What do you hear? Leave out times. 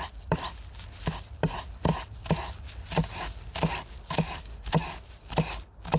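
Knife chopping food on a cutting board, a long run of short sharp strokes.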